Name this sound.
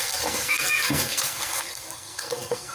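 bird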